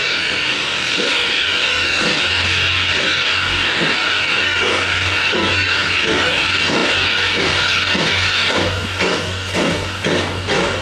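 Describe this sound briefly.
LSWR T9-class 4-4-0 steam locomotive No. 30120 working a train.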